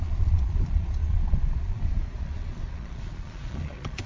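Low rumble of an Audi car heard from inside the cabin as it rolls forward and pulls up. The rumble eases about two and a half seconds in as the car slows to a stop, and two sharp clicks come near the end.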